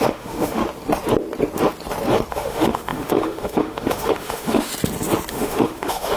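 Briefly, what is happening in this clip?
Biting into and chewing thick refrozen freezer frost: a dense run of crisp crunches and crackles as the ice crystals break.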